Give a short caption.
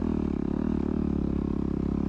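Yamaha YZ250F motocross bike's four-stroke single-cylinder engine running under riding throttle, its revs rising and falling.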